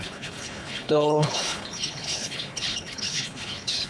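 Caged finches chirping: a rapid scatter of short, high calls.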